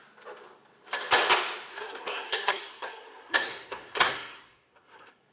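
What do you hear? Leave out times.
An extension ladder being handled and stood up against a wall: its rungs and hardware clank and rattle with short metallic ringing.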